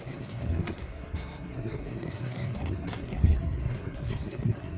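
Scissors making a few separate snips through a small kraft-paper tag, with a dull thump against the table about three seconds in.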